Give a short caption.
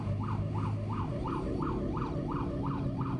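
Fire truck's siren yelping in fast, even cycles over the truck's steady engine hum, heard from inside the cab.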